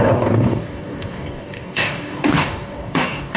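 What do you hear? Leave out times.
Metal kitchen utensils knocking and scraping against a stainless steel pan while stirring a simmering pan of meat and broth.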